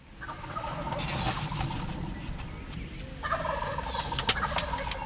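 Wild turkeys gobbling in the woods at dawn, in two long stretches, the second starting about three seconds in. One sharp click about four seconds in.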